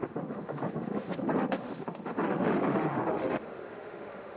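Skateboard wheels rolling over rough asphalt, with scattered clicks and knocks from the board. The rolling cuts off suddenly about three seconds in, leaving a quieter steady hiss.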